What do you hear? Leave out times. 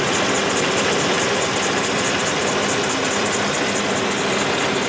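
Diesel engine of a Godwin CD500M Dri-Prime mining pump running steadily: an even drone with a steady high hiss over it.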